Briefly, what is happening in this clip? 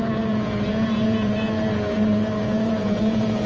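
A column of motorcycles riding slowly up the road, their engines growing steadily louder as they approach.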